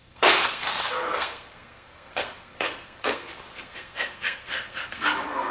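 A person's breathy gasps: one long gasp about half a second in, then an irregular run of short gasping breaths.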